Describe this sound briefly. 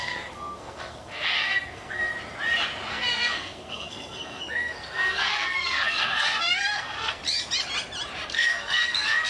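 Many parrots calling at once: overlapping shrill squawks mixed with rapid runs of short repeated chirps.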